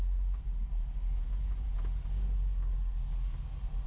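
A 1974 Dodge Challenger's V8 engine running steadily, its sound heavy and low-pitched and even throughout, with no revving.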